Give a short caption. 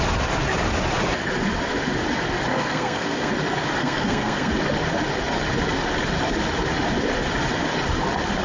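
Steady rush of a forest stream and waterfall, water pouring and splashing over rocks.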